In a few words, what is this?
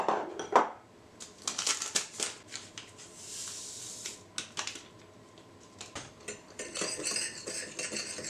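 hand mixer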